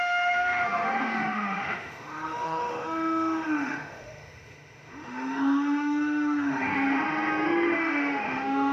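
Cattle mooing loudly: a series of long, drawn-out moos, each a second or two long and arching in pitch, with a short lull about halfway through before the calls run on almost back to back.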